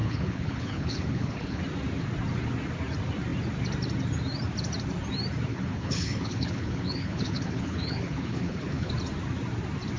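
Small birds chirping, a string of short rising chirps from about three and a half seconds in, over a steady low rumble of breeze. A single sharp click sounds near the middle.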